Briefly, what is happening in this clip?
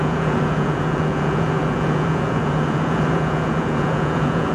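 Cabin noise of an Airbus A320 in cruise: a steady rush of air and engine noise, with a low steady hum and a faint high whine.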